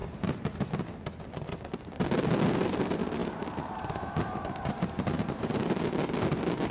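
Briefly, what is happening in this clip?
A dense fireworks barrage.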